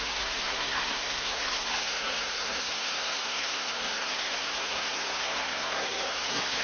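Water from the fountain's jets splashing steadily into its stone basin, with a brief louder sound near the end.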